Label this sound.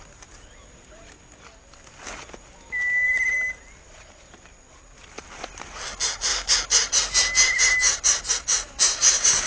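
bird call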